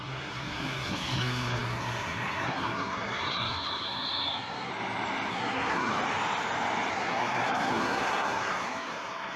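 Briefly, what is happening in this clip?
Road vehicle passing.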